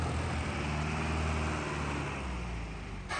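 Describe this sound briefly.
Powertrac tractor's diesel engine running hard, its pitch rising and falling as it revs. It is straining to drag a Hydra crane that is stuck in mud, with its rear wheels spinning.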